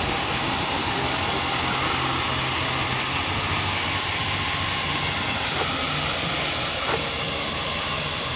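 Pickup truck engine idling steadily, with a couple of faint clicks in the second half.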